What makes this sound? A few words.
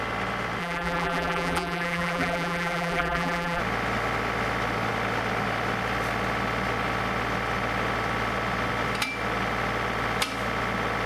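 tractor engine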